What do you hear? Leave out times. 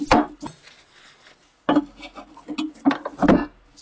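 Steel axe head knocked and clanking against a steel bench vise as it is set and clamped in the jaws, with a low ringing after the knocks.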